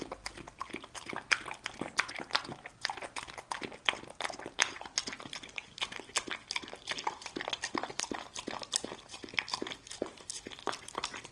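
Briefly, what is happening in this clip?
A dog licking and eating churu lickable paste treat off a wooden board: a rapid, irregular run of wet tongue smacks and mouth clicks.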